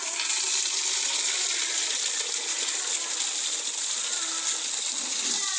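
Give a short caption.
A strong jet of water gushing from a pump's outlet pipe and splashing into metal buckets as they fill, a steady rushing noise.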